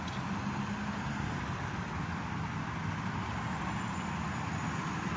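Steady low hum of idling vehicle engines with road traffic noise, unchanging throughout.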